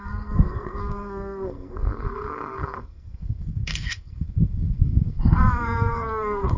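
Dromedary camel cow in labour bellowing while her calf is pulled out: a long, steady call that turns into a rough growl, then after a pause a second long call that falls in pitch at its end. A brief hiss comes about four seconds in, with low rumbling underneath.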